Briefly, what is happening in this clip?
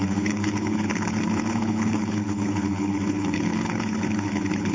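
DJI F550 hexacopter's six electric motors and propellers droning steadily, heard from the aircraft itself.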